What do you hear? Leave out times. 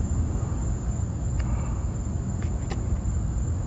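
Night insects calling in a steady, unbroken high-pitched drone over a low background rumble.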